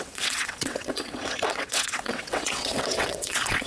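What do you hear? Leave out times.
Close-miked eating: a person biting and chewing food, with a steady run of irregular crunchy and wet mouth sounds.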